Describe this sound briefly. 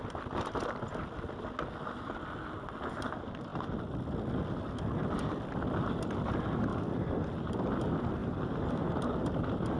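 Mountain bike descending a rocky dirt trail, heard from a camera on the bike: wind rushing over the microphone and tyres rolling on dirt, with the bike rattling and clicking over rocks and bumps.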